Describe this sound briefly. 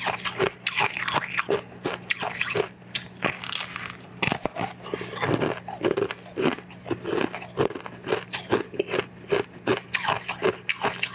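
Close-up crunching and chewing as bites are taken from a brittle, translucent purple molded candy figure: dense, irregular cracking crunches that carry on throughout.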